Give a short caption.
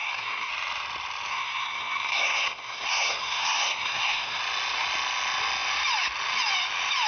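Bootleg Spotbot toy robot running: its small battery motor and plastic gears whirr steadily.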